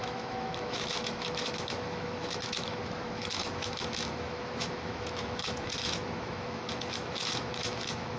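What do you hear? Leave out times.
Stickerless Xin Lexin 3x3 speedcube being turned fast during a speedsolve: its plastic layers clicking in rapid clusters with short pauses between.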